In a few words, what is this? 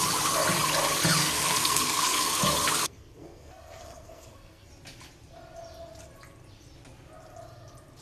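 water tap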